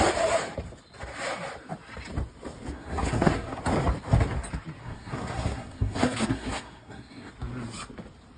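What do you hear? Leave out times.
A climber's shoes and hands scuffing and rubbing on the rock of an overhanging boulder as he moves between holds.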